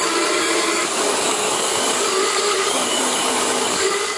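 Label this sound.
drill press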